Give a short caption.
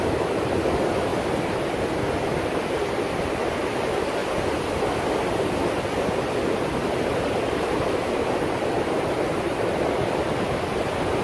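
Steady rush of ocean surf breaking and washing up the beach.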